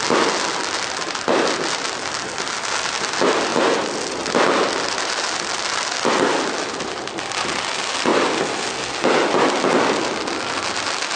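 Fireworks display: aerial shells bursting about eight times, one every one to two seconds. Each bang is followed by dense crackling from the glittering stars.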